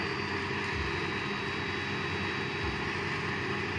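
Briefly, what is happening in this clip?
Home-made band saw driven by a 4 kW spindle, running steadily with a rusty blade at a block of polystyrene.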